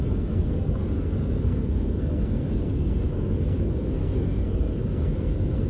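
A loud, steady low rumble of noise that runs on evenly, with no separate knocks or calls in it.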